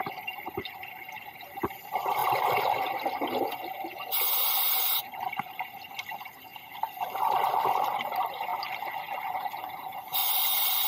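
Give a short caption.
Scuba diver breathing through a regulator underwater.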